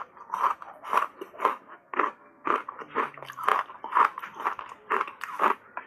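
A mouthful of hard ice coated in matcha powder being chewed up close: a steady run of sharp, crunchy bites and cracks, about three a second.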